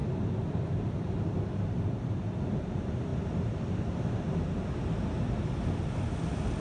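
Car wash air dryer blowers running, a steady low rush of air heard from inside the car as it blows the rinse water off the glass.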